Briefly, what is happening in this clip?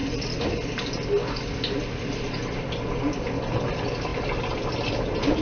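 Tortilla deep-frying in hot oil in a pot: steady sizzling with scattered small pops and crackles.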